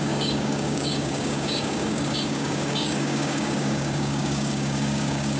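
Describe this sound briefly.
Rice combine harvester's diesel engine running steadily while harvesting in a wet paddy.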